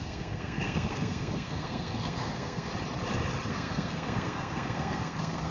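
Wind rumbling unevenly on the microphone by open harbour water. A faint steady low hum comes in about three and a half seconds in.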